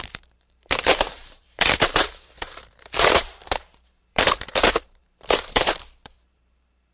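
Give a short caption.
Ice cracking: a long series of short, sharp crackling and crunching bursts, separated by brief silences.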